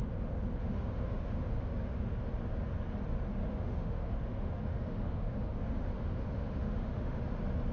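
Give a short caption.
Mercedes Actros truck of about 20 tonnes driving at steady speed.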